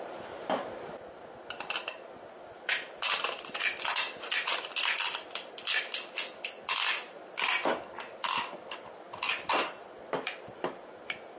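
Tin snips cutting through a thin steel food can: a quick, irregular run of sharp crunching snips, each cut a short click, thickest in the middle and thinning to a few lighter clicks near the end.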